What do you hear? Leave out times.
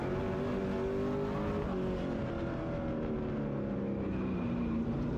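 Pro Truck race engine heard from inside the cab at race speed.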